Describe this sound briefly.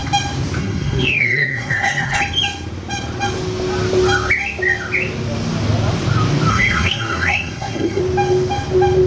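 White-rumped shama giving harsh 'koar' calls and sliding whistles.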